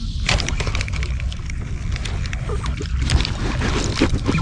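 Spinning reel being worked from a canoe: a sharp click about half a second in as the bail is flipped, then irregular small ticks and knocks of the reel and rod handling over a low rumble.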